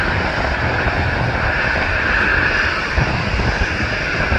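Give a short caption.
Boeing 777-300ER's GE90-115B turbofans at takeoff thrust, heard from behind as it rolls down the runway: a steady, loud jet rumble with a deep low end.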